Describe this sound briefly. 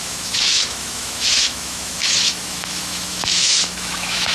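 Street brooms sweeping stone paving.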